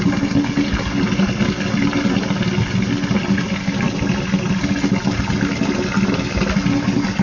caprauna, piazza sant antonio, village water fountain
soundmap international: social ambiences/ listen to the people in & outdoor topographic field recordings